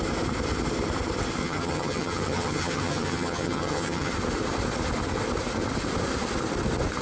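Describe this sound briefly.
Hot spring geyser jet spraying up into its stone pool.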